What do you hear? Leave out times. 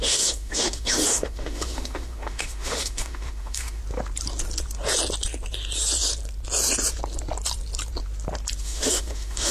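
Close-miked mouth biting and chewing braised, glazed pork head meat: a run of irregular wet bites and chews.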